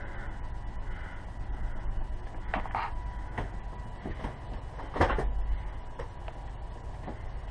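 Fifth-wheel RV slide-out rooms retracting: the slide mechanism runs with a steady low drone, and a handful of clicks and creaks come at intervals as the rooms move in, the loudest about five seconds in.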